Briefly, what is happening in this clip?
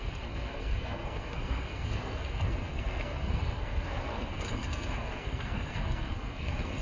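Wind rushing on the microphone and tyre noise from a mountain bike rolling down a dirt trail, with scattered light clicks and rattles.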